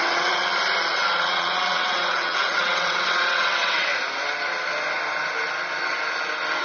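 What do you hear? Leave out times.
Electric motors of radio-controlled model boats running on the water, a whine that rises and falls in pitch with the throttle, over a steady high hiss.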